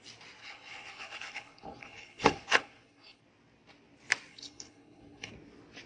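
A kitchen knife sawing through watermelon rind and flesh with a rasping scrape, followed by sharp knocks: two close together about two seconds in, another near the middle, and a few softer ones after.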